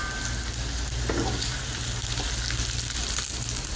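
Breadcrumb-coated chicken breasts shallow-frying in olive oil in a nonstick pan over medium-high heat: a steady sizzle with scattered small crackles.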